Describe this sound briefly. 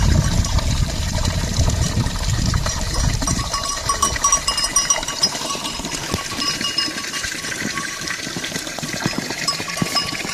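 Herd of goats at a village water trough, with livestock bells faintly clinking and water trickling into the trough.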